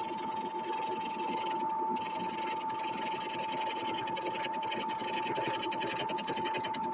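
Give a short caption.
Wood lathe running with a steady motor whine while a gouge cuts a spinning poplar blank, giving a continuous scraping hiss of the cut.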